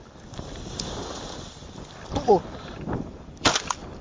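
Rustling of dry weeds and grass, then a single loud shotgun shot about three and a half seconds in, fired at a running hare just flushed from cover. A short call is heard shortly before the shot.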